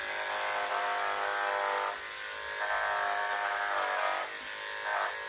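Corded electric dog grooming clippers running while shaving down a dog's coat: a steady buzzing whine whose tone shifts a few times as the blade moves through the hair.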